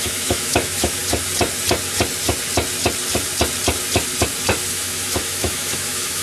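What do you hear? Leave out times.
Steel kitchen knife chopping cucumber into thin strips on a plastic cutting board.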